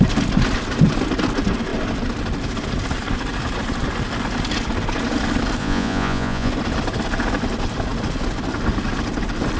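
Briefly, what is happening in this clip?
A wrecked drum kit dragged along wet asphalt: a continuous grinding, rattling scrape of shells and metal hardware on the road.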